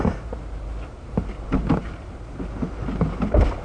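Scattered light knocks and clicks over a low, steady vehicle-cabin rumble, growing louder and more frequent near the end.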